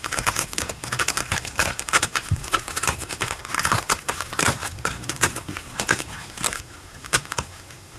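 A cat working a corrugated cardboard scratcher with its claws and face: quick, irregular scratchy rasps and crackles of cardboard, thinning out over the last couple of seconds.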